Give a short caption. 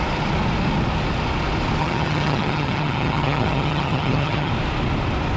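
Rusi 250 motorbike engine running steadily while riding, under a continuous rushing road noise.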